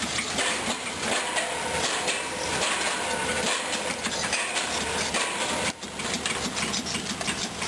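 Volvo EC210B hydraulic excavator's diesel engine running steadily under working load, with a continuous metallic clatter from the machine, broken by a very short dropout about two-thirds through.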